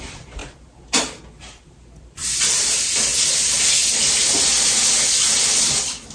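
A couple of light knocks, then a steady hiss that starts about two seconds in, lasts about three and a half seconds and fades out near the end.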